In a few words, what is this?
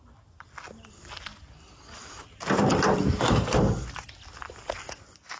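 tailgate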